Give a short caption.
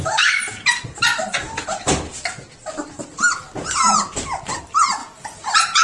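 A litter of standard poodle puppies yipping and whining as they play and jostle.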